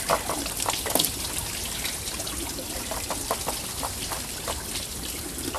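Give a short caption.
Water wheel turning.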